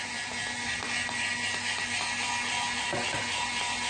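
Hand-held hair dryer running steadily with a whir, blowing air over a wet dog's coat, with a few light knocks about a second in and again just after three seconds.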